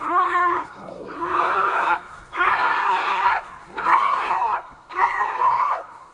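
A man in a padded bite suit yelling five times in long, loud cries, each about a second, most falling off at the end: acted cries of pain to make a training dog's bite feel real.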